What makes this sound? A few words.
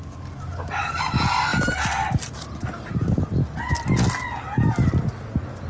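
rooster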